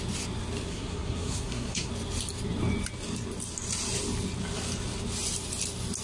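Thin plastic bag of cooked rice crinkling and rustling as it is handled and squeezed, with a couple of small clicks.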